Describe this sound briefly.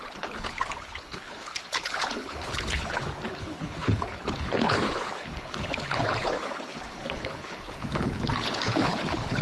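Canoe paddling on a river.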